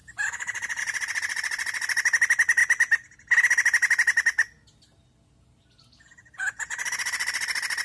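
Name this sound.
laughingthrush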